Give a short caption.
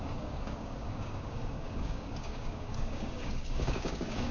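Cabin noise of an articulated city bus on the move: a steady low engine and road rumble with rattling from the cabin.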